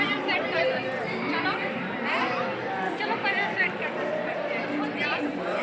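Crowd chatter: many voices talking at once, filling a large indoor hall.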